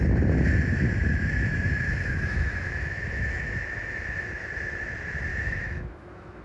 Sound effects > Natural elements and explosions
Wind blowing
Noise, Wind